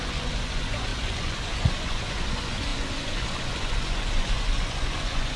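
Steady rushing noise, strongest in the high hiss range, with no pitch or rhythm.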